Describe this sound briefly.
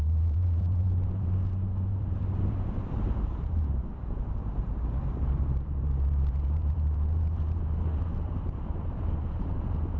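Nissan 350Z's 3.5-litre V6 running as the car drives on, with tyre and wind noise.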